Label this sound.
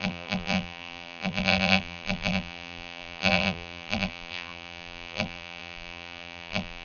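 knocking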